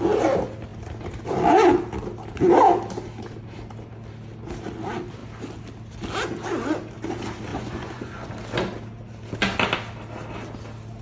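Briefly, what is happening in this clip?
Ballistic nylon travel tote being handled: fabric rustling and scraping in scattered bursts as its zippers are pulled.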